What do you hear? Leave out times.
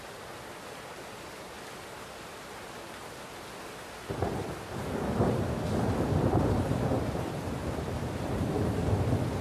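Steady heavy rain.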